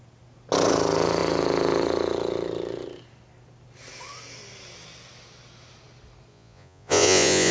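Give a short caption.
A woman blowing "horse lips".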